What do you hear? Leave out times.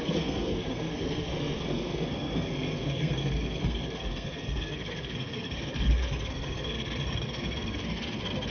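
G-scale model train running along the layout track, a steady rumble of wheels on rails that grows a little louder as the train passes close.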